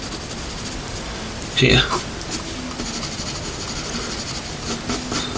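Pencil shading on paper: a faint, steady scratching of the lead in small strokes as the propeller spinner is shaded in.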